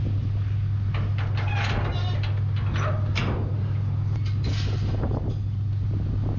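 A vehicle engine running with a steady low hum, with brief knocks and rattles over it.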